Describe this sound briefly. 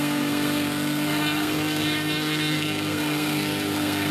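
Saito FG-60R3 three-cylinder four-stroke petrol radial engine running on the ground with its propeller turning.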